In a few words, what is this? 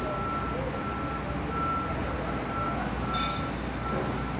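reversing alarm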